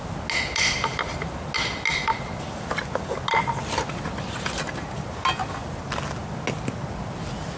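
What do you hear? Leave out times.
Camping gear being handled: scattered clicks and clinks.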